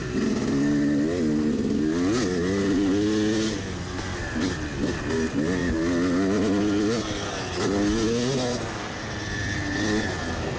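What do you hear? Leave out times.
Yamaha YZ250X two-stroke dirt bike engine being ridden hard, its revs repeatedly climbing and dropping as the throttle is opened and rolled off through the gears.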